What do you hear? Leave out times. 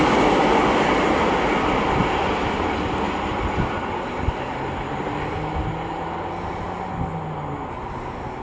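Mainline diesel locomotive running light engine past.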